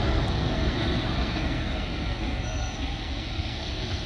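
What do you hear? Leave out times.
Class 37 diesel locomotive with an English Electric V12 engine running under load as it passes close by, hauling a train of coaches.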